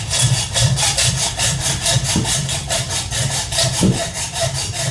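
Hacksaw cutting into the metal exhaust pipe of a truck catalytic converter/DPF unit in quick, regular back-and-forth strokes.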